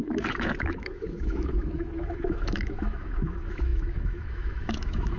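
Water gurgling and splashing steadily, with scattered short, sharp splashes.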